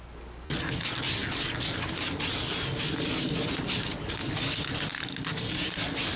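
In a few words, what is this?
spray can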